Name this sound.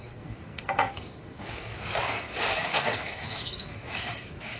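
pouring seeds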